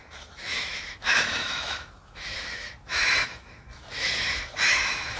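A woman breathing hard from climbing a steep hill, puffing in and out about once a second. A low wind rumble on the phone's microphone runs underneath.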